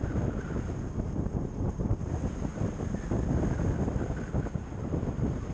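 Wind buffeting the camera's microphone on a touring motorcycle at road speed: a loud, steady, gusting rumble, with a thin steady high whine above it.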